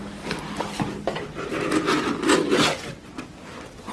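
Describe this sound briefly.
A cardboard mailer box being opened by hand.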